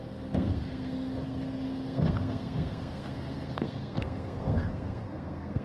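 Labrie Automizer side-loading garbage truck running while its automated arm grabs and lifts a green waste cart. A steady engine and hydraulic hum is broken by about six sharp clanks and knocks of the arm and cart, the loudest about two seconds in.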